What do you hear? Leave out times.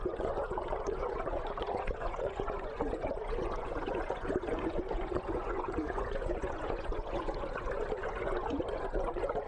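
River water flowing, heard underwater through a hydrophone in the Skora river: a steady, unbroken rushing noise, with a low steady hum underneath.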